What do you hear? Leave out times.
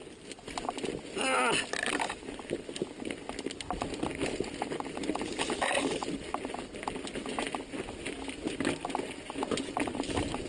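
Mountain bike rolling down a rocky trail: tyres crunching over stones and the bike clattering, with irregular knocks throughout.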